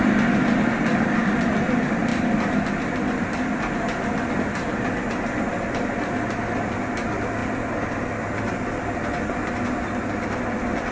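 HO-scale model freight train rolling over the track, its running hum and wheel noise fading as it moves away, with faint scattered clicks from the wheels over the rails.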